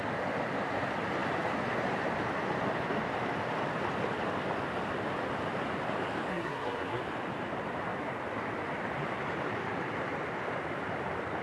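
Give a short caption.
Creek running high after heavy rain, its water rushing over rocks and boulders in a steady, unbroken rush.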